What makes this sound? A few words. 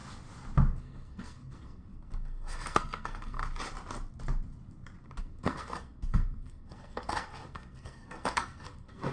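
card pack wrapper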